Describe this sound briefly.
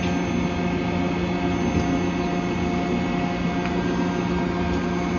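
Steady electric hum, with several level tones, from a JR West 125 series electric train standing at the platform.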